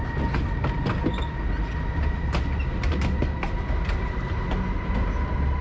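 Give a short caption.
Siemens Vectron electric locomotive running with a freight train: a steady low rumble with a two-note electric whine that slowly rises in pitch, and scattered sharp clicks of the wheels over rail joints.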